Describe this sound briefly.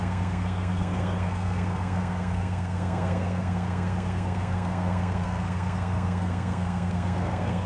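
1949 GMC pickup's engine idling steadily with an even low hum.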